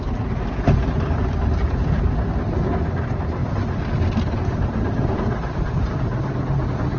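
Automatic car wash working over the car, heard from inside the cabin: a steady low rumble and rush of its cloth brushes and water, with one sharp knock about half a second in.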